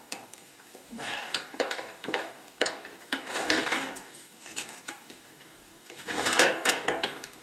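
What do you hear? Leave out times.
Irregular clicks, rattles and scrapes of metal parts on a Chicago Electric 10-inch table saw being handled and adjusted by hand, with several louder clattering bursts.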